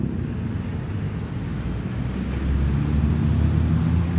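Wind buffeting the microphone over steady road traffic noise, the low rumble growing stronger in the second half.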